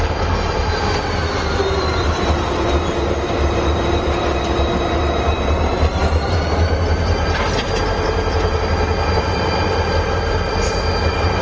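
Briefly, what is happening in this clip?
Train running with a steady pitched whine over a low rumble.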